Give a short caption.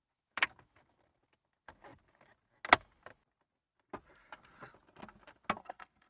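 Plastic dashboard trim panel being pressed into place, its clips snapping in with sharp clicks.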